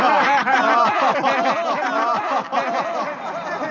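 Several voices laughing together in a group, loudest at the start and slowly fading.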